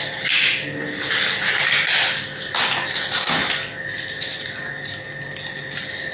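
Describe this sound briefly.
Plastic wrappers crinkling and rustling in short bursts, several times over, as small wrapped packets are handled and lifted out of a cardboard box.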